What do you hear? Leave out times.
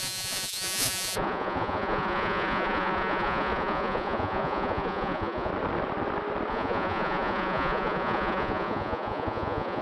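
Small electric motor and propeller of a NanoSkyHunter RC plane in flight, heard from its onboard camera through heavy wind rush.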